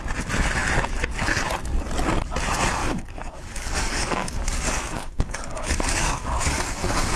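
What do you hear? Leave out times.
Loud, crisp crunching as a ring of packed white shaved ice is bitten and chewed, one crackling bite after another with no pauses.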